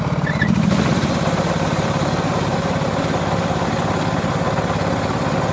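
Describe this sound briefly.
Ride-on lawn mower's petrol engine running steadily and loudly.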